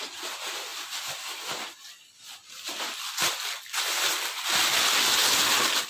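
Rustling of clothing being handled, in two spells, the second louder one starting about four seconds in and lasting nearly two seconds.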